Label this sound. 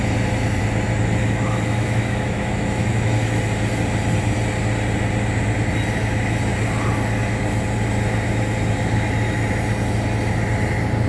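TIG welder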